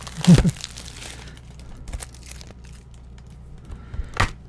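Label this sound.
shrink wrap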